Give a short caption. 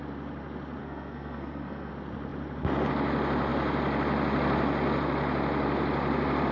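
Muddy water gushing steadily from the discharge pipe of a newly drilled water well and splashing into a pit, over the steady hum of an engine running.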